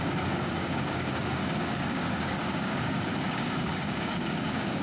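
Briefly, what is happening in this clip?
Kubota DC-105X crawler combine harvester's diesel engine and machinery running steadily, a constant engine hum with no change in speed.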